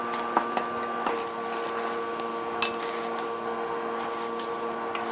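Soft handling noise of a basting brush and metal spoon spreading oily marinade over fish in a plastic container, with a few light clicks and one sharp clink of the utensils about two and a half seconds in. A steady hum with several fixed tones runs underneath.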